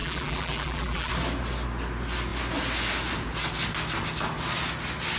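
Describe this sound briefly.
A cloth rubbing along a wooden window frame in repeated strokes, polishing the wood with furniture polish.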